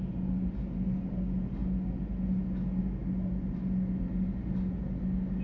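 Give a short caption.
A steady low hum with a low rumble, under faint scrapes and taps of a silicone spatula stirring simmering beef liver curry in a kadai.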